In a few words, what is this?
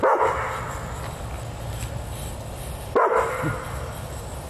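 dog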